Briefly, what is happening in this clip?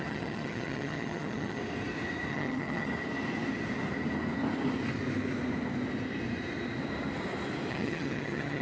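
Double-stack intermodal freight cars rolling past at speed: a steady, dense rumble and rattle of steel wheels on the rails, with a thin high wheel squeal held over it throughout.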